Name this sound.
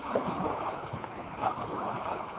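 kayak paddle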